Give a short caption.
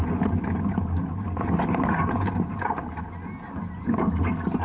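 Low, uneven wind and water noise on a camera mounted on a Hobie 16 catamaran sailing in light wind, with a few sharp knocks.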